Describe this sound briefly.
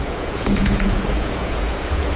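Typing on a computer keyboard in short runs of keystrokes, entering a command in a terminal.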